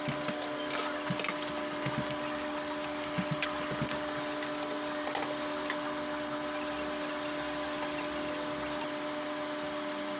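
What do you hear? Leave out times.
Silicone spatula tapping and scraping against a stainless-steel frying pan as vegetables and squid pieces are stirred and added to the broth.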